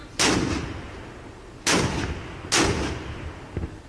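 Three shots from a deck gun aboard the battleship, each a sudden blast that trails off over about a second. The first comes about half a second in, and the other two follow close together near the middle.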